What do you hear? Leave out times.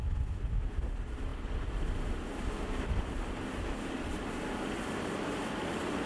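Matador ME315 hydraulic excavator working as its bucket digs into a dirt bank: a steady diesel engine and machine noise.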